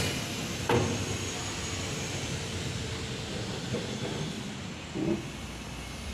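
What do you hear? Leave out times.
XY-GU-27 semi-automatic tissue multi-bag packing machine running.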